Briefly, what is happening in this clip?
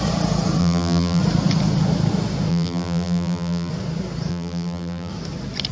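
Outdoor ambience.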